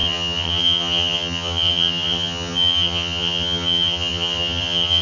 Unnamed Road, Aminteo, Greece - Night sounds in the field
Record by: Alexandros Hadjitimotheou
Περιφέρεια Δυτικής Μακεδονίας, Αποκεντρωμένη Διοίκηση Ηπείρου - Δυτικής Μακεδονίας, Ελλάς, 28 August 2021